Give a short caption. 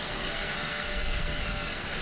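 Steam locomotive hissing steadily as it stands and eases along the platform, steam escaping.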